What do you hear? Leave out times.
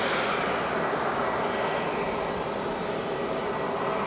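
Airbus A330-300's twin GE CF6-80E1 turbofans running at low taxi power as the airliner lines up for takeoff: steady jet noise with a faint steady whine, swelling and easing slightly.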